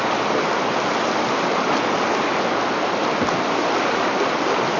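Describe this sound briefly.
Whitewater rapids rushing steadily: a continuous, even rush of churning river water with no let-up.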